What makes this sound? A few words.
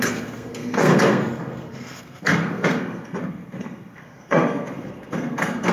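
thuds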